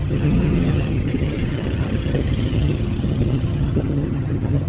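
Engine of a road vehicle passing close by, loudest about half a second in and then running on at a lower level.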